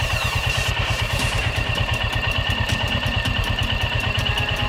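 Motorcycle engine idling with a steady, even pulse while the bike stands still.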